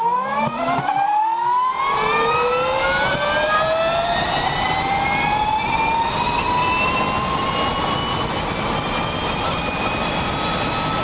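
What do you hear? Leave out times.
Onboard a Honda electric race motorcycle launching from a standing start.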